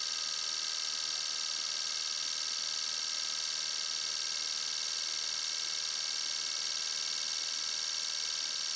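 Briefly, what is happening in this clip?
A bench of four fuel injectors firing without pause, spraying fluid into graduated measuring cylinders during a flow test. It is a steady, even, high hiss with fast solenoid ticking that does not change.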